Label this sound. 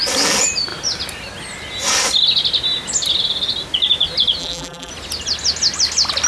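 bird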